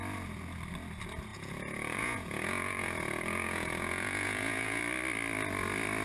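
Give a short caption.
Honda TRX450R quad's single-cylinder four-stroke engine at race pace, revving hard and easing off again and again as the throttle is rolled off and back on.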